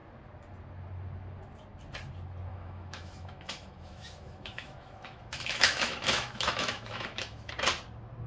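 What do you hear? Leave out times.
Plastic cat-treat pouch crinkling and rustling as a cat paws, bites and drags it. It comes in irregular bursts of crackles.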